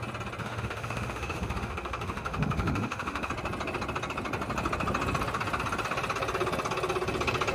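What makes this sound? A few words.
tractor engine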